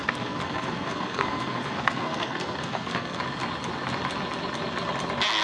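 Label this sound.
drill press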